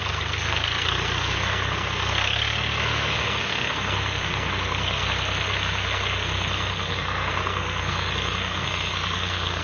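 Swaraj 744 FE tractor's three-cylinder diesel engine running steadily while hitched to a loaded trolley stuck in soft mud.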